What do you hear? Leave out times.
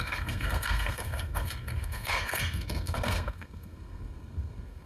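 Cardboard packaging being handled: the flaps and sides of a stiff white card box rubbing and scraping open.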